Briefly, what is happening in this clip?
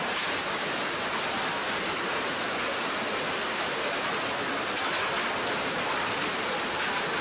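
Floodwater rushing steadily: a loud, even wash of moving water.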